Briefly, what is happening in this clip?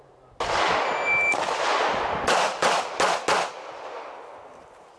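Pistol fired in rapid strings of two to five shots.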